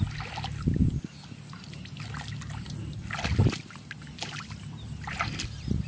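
Shallow water splashing and sloshing as a man wades and reaches through a flooded field channel, with a few separate louder splashes, the biggest about three and a half seconds in.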